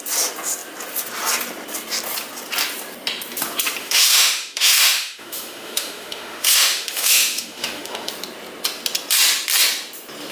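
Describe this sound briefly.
Small magnetic balls clicking sharply together at irregular intervals as strings of balls are snapped and pressed into rows of a flat sheet.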